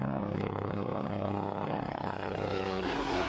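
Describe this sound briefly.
Propeller airplane flying overhead.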